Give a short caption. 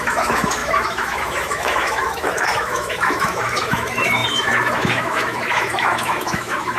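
Hang-on tank filter pouring a steady stream of water into a tub of water, splashing and trickling over a low motor hum.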